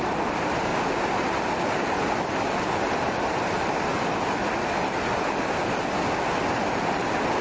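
Whitewater rapids of Babinda Creek tumbling over granite boulders: a loud, steady rush of water.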